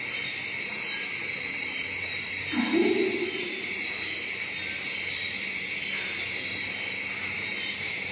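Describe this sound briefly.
Steady background hiss.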